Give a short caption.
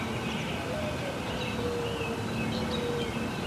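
Several songbirds singing and chirping in short overlapping phrases and trills over a steady background hiss.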